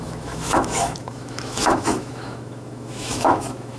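Kitchen knife cutting a lemon into wedges on a wooden cutting board, with the blade knocking the board three times at intervals of a second or more.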